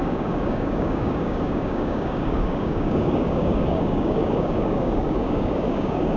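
Steady rush of wind over the microphone of a camera riding on a moving e-bike, with the sound of surf breaking along the beach underneath.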